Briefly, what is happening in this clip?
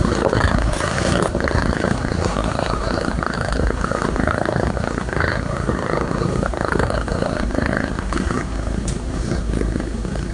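Kitten purring steadily, with a few brief clicks and rustles.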